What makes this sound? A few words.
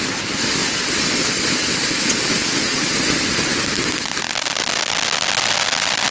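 firework fountain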